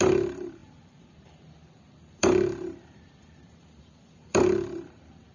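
A ruler held down at one end and flicked at its free end three times, about two seconds apart. Each flick gives a low vibrating twang that dies away within about half a second.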